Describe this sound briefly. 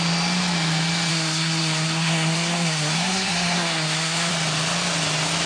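International Harvester 1066 hot farm pulling tractor's turbocharged diesel engine at full power, dragging the pulling sled.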